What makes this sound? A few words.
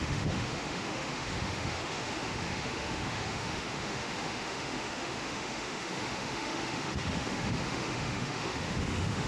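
rain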